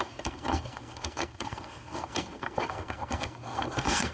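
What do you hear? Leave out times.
A VHS cassette and its box being handled: irregular plastic clicks and rustling, scraping slides as the tape goes in and out of its sleeve.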